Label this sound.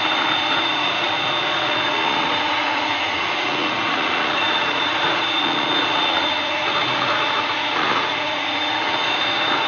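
electric mixer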